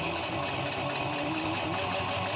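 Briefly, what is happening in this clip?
Industrial leather sewing machine running at a steady speed, stitching through two layers of leather with a reverse-twist needle. It starts abruptly and keeps up a fast, even run of needle strokes.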